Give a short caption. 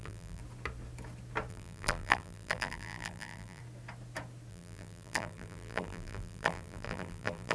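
Hand screwdriver turning case-fan screws into the fan frame through the PC case.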